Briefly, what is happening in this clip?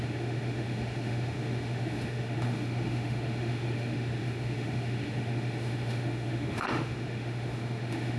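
Steady low kitchen hum with a light hiss around a lit gas stove.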